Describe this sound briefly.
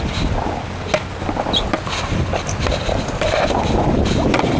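Several sharp knocks and clicks around a landed sturgeon being handled on a fibreglass boat deck, over a steady low wind rumble on the microphone.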